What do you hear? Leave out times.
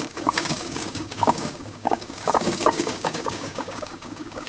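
Guinea pigs chewing cucumber and scrabbling about in wood-shavings bedding, a constant run of small crunches and rustles.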